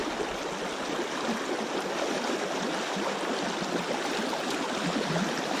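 Small rocky brook running fast over stones in a shallow riffle: a steady rush of water.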